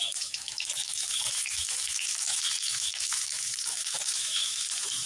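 Hot oil sizzling and crackling in a kadai with mustard seeds and curry leaves, with many sharp pops over a steady hiss, as fenugreek powder goes into the tempering over a low flame.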